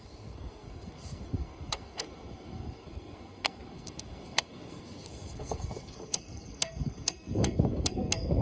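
Tekton click-type torque wrench being fitted and ratcheted on a bolt being tightened to 40 ft-lb: a string of sharp metallic clicks, sparse at first and coming faster in the second half, with a brief rattle and handling noise.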